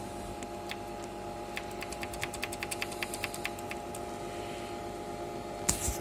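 Keys of an HP 9825B desktop computer's keyboard being typed, a few single clicks and then a quick run of clicks, over a steady hum; a louder knock near the end.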